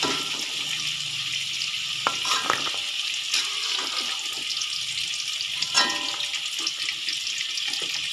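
Hot oil sizzling steadily in a wok as fried tofu cubes are scooped out with a metal spatula, which clinks and scrapes against the wok a few times. Near the end the sound cuts out briefly, then comes one sharp clink.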